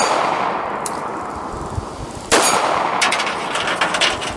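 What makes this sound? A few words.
pistol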